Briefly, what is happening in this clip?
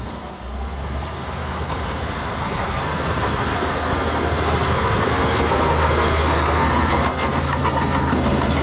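Diesel engine of heavy earthmoving machinery running steadily.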